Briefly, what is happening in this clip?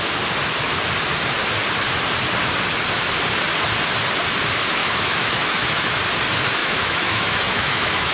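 Steady rushing of a small forest stream and waterfall over rocks.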